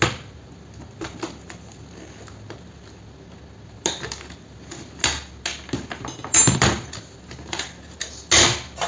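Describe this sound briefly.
Irregular metallic clicks, snips and clinks of pliers and loose steel and aluminium parts as a light fitting's capacitor, wiring and mounting plate are pulled apart by hand.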